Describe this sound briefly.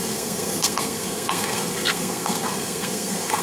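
Metal spoon stirring and scraping runny omelet in a small metal camp pot.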